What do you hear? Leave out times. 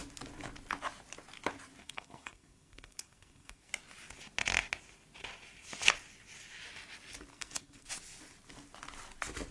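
Pages of a thick collage journal being turned and handled: irregular paper rustling and crinkling.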